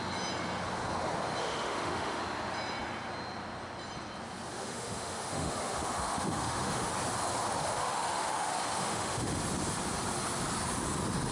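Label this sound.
steam locomotive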